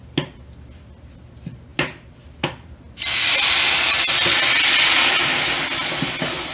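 A metal spoon clinks and scrapes against a stainless steel pan a few times as ghee-roasted rice semolina is stirred. About three seconds in, water is poured into the hot pan and it hisses loudly as steam rises, the hiss slowly dying down.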